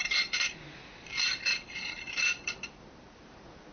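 Small metal pieces jingling and clinking in three short bursts about a second apart, with a bright ringing tone.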